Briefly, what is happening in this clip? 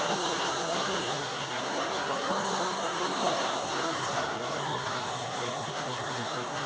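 Air rowing machine's fan flywheel whirring with a steady rushing noise under continuous rowing strokes.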